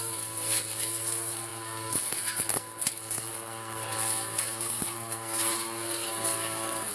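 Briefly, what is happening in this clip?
Backpack brush cutter's small petrol engine running at high revs while cutting grass to the soil, with brief dips in speed.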